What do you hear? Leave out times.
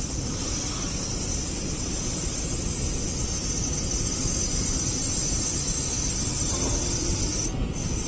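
Automatic twin-spindle wood-turning lathe running, its cutters shaving two spinning wooden blanks into rounded knob shapes: a steady, loud machine-and-cutting noise with a high hiss and a few faint steady tones.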